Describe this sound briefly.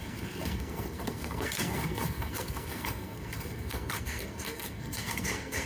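Small cardboard boxes being handled, flaps folded and boxes set down on the counter: a run of irregular light taps, clicks and cardboard rustles.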